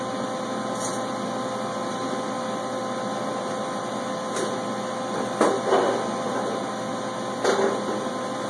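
A steady electrical hum, with short clatters about five and a half and seven and a half seconds in as spring clamps and a metal backing plate are shifted on a 1961 VW Beetle's steel deck lid.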